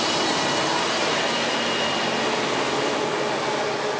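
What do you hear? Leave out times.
JR Shikoku KiHa 47 diesel railcar approaching and running in close.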